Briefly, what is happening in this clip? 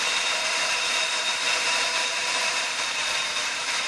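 A 2000 Buick LeSabre's 3800 V6 engine running at idle with the hood open, a steady whine over a hiss.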